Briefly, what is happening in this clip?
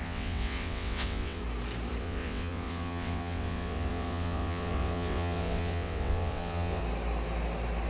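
Steady low background hum with no clear single source.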